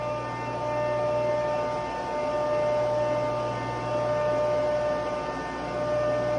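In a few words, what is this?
machinery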